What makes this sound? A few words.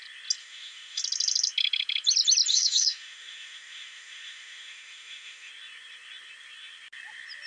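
songbird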